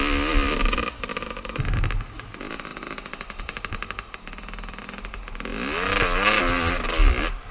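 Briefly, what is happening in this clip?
Dirt bike engine revving up and down as it is ridden over rough trail, with scattered clattering knocks.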